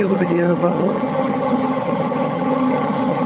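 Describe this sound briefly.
Oil burner firing steadily: its fan and flame make a constant, even noise with a steady hum, unchanged throughout.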